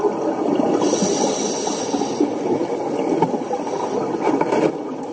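Underwater sound of water: a dense, muffled crackling and bubbling that fades out near the end.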